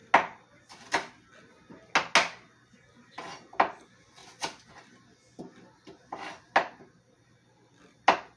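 Kitchen utensils and dishes clinking and knocking on a counter: about ten sharp, irregularly spaced knocks with softer rustles between them, as garlic is being peeled.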